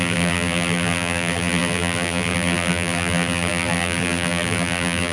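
Flooded river rushing steadily over a weir, a continuous even noise of high, fast-moving water.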